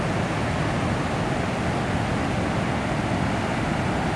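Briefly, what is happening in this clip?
Water discharging through the open gates of a dam spillway and pouring over its crest: a steady, unbroken rush of churning water.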